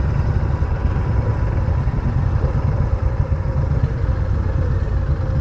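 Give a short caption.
Motorcycle engine running steadily, its sound heavy and low, with a faint steady whine above it.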